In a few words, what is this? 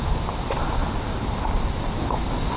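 footsteps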